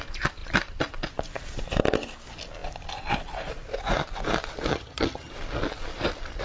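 Close-up bites and chewing of soft powdery ice dusted with matcha powder: dense, irregular crunching and crackling, several crunches a second.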